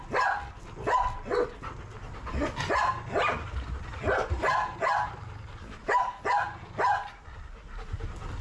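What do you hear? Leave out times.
A dog barking over and over in quick runs of short, sharp barks separated by brief pauses.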